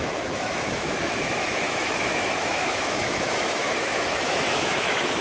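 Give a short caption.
Ocean surf breaking and washing through the shallows: a steady rushing of waves and foam.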